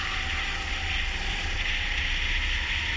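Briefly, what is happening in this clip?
Rental go-kart engine heard onboard at full throttle, its pitch climbing slowly as the kart accelerates out of a corner and down the straight, with a flickering wind rumble on the microphone.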